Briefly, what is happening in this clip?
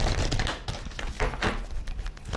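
A deck of tarot cards being shuffled by hand, the cards sliding and snapping against each other in quick, irregular flicks.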